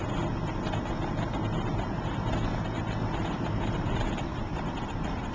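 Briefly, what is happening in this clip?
Steady car-interior road noise while driving: engine and tyre rumble heard from inside the cabin.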